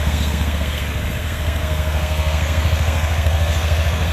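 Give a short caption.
A small engine running steadily: a low, even drone with a fast regular pulse.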